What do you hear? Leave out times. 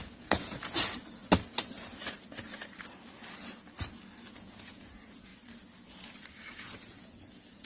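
A wooden digging stick jabbing and prying into the soil at the base of a bamboo clump to dig out a bamboo shoot, among crackling dry bamboo leaves.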